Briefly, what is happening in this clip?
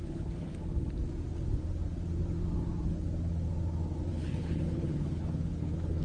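A steady low engine hum, holding one pitch throughout.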